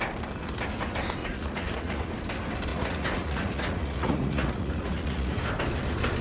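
A steady low rumble that grows slightly louder toward the end, with irregular clicks and knocks scattered through it.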